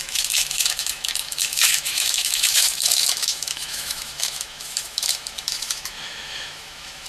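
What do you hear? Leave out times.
Trading-card pack wrapper being torn open and crinkled in the hands.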